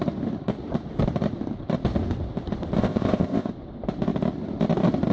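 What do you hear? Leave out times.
Aerial firework shells bursting in a dense, almost unbroken barrage of bangs and crackle from a professional display.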